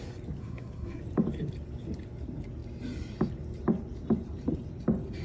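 French bulldog licking out a ceramic pitcher: a run of short, wet tongue smacks against the inside, most of them in the second half, with a few snuffling breaths in between.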